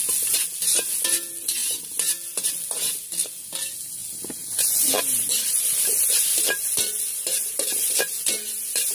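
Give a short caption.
Shrimp, onions and sliced hotdogs sizzling in a hot metal wok while a metal spatula stirs them, scraping and clicking against the pan.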